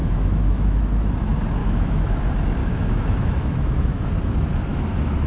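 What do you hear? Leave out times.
Steady road traffic on a multi-lane city street: passing cars.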